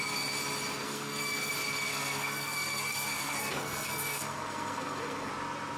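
Butcher Boy meat band saw splitting a carcass down the middle. The blade gives a high, steady whine while it cuts through the meat and bone, which stops about four and a half seconds in. The saw's motor keeps running with a lower hum after that.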